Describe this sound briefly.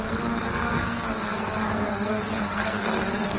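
Quadcopter's electric motors and propellers humming steadily in flight, heard close up through the camera mounted on the drone, with the pitch wavering slightly as the throttle shifts.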